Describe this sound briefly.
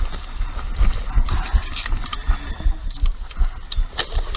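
Rustling and clicking of a carp being handled and weighed in a weigh sack, over a low, uneven rumble on the microphone.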